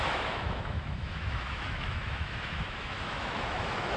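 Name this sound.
ocean waves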